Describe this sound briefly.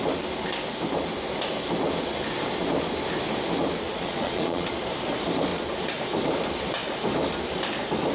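Kugler automatic sheet punching machine on a test run.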